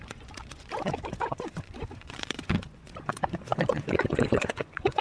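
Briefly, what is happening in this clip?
Fresh willow rods rustling and crackling as they are bent and worked by hand into a woven willow basket.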